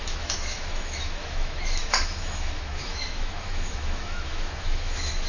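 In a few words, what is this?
birds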